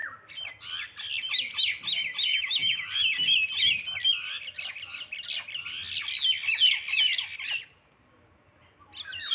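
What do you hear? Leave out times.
Common mynas calling in dense runs of short, high, rapidly repeated calls, as two of them fight on the ground.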